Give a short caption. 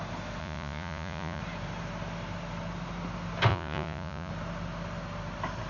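An engine runs steadily with a low hum.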